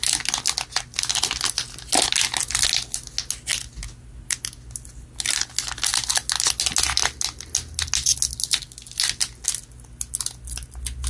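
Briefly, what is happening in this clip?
Foil wrapper of a Pokémon card booster pack crinkling and crackling in irregular bursts as fingers pinch and pull at it, trying to tear it open, with short pauses.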